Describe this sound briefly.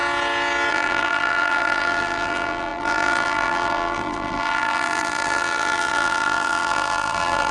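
Union Pacific locomotive air horn sounding at a grade crossing.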